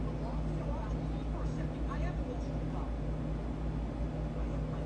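Distant dialogue from a movie playing on a TV, over a steady low hum.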